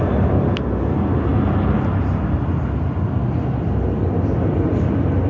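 Steady low rumble of jet aircraft across an airport apron, with a short click about a second in.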